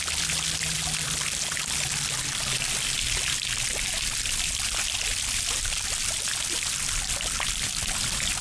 Back Ln, Malton, UK - fountainette ...
Scampston walled garden ... fountainette ... lavalier mics clipped to sandwich box ... plume of water blown by wind ...